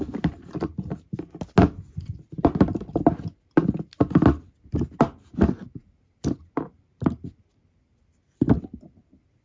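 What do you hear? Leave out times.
Handmade moth figures knocked and rubbed against each other and a hard tabletop.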